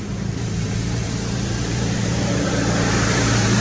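Steady low engine hum of a motor running, slowly getting louder.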